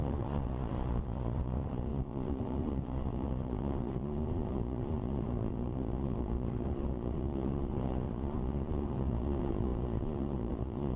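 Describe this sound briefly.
Honda motorcycle cruising at road speed, heavy wind rush over a helmet-mounted microphone mixed with the engine's steady hum.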